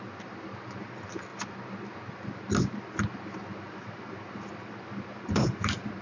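Hand-held plastic corner-rounder punch snapping shut as it clips the corners of a paper bookmark: two sharp clicks about three seconds apart, the second followed by a smaller click.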